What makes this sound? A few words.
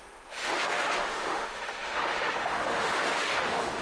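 water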